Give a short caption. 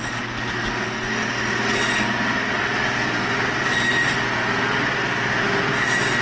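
Electric band saw running with a steady whine.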